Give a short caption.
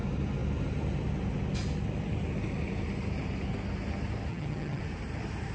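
Heavy diesel earthmoving machinery running steadily with a deep engine drone.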